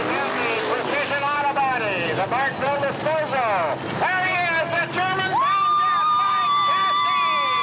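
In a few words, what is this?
race car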